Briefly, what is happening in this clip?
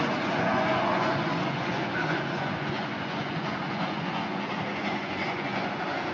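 Steam locomotive 94 1538, a Prussian T 16.1 tank engine, working under steam as it pulls a train out.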